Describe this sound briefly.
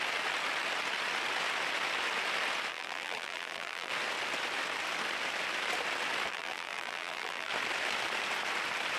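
Rain falling steadily on the fabric of a hot tent.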